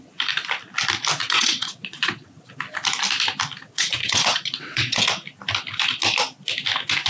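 Computer keyboard being typed on: a run of quick, irregular keystrokes beginning about half a second in, with a brief pause near two and a half seconds in.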